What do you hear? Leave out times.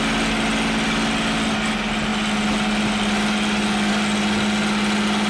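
Fendt 311 LSA Turbomatik tractor's diesel engine running steadily while the tractor drives along.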